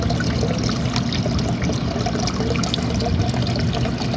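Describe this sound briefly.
A small garden-pond waterfall trickling steadily from rocks into the pond, water splashing onto the surface with many small droplet ticks.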